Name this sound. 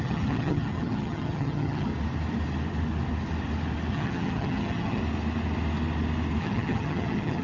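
combine harvester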